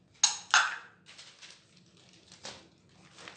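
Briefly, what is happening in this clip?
Glass and metal kitchenware clinking against a glass mixing bowl: small glass prep bowls being handled, and a metal mesh sieve knocked on the bowl to sift flour and cocoa powder. A series of irregular sharp clinks, some ringing briefly.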